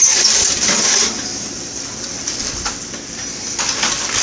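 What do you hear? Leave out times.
Metal oven rack sliding out and a disposable aluminium foil pan rattling and scraping as it is lifted out of the oven and set down on the stovetop.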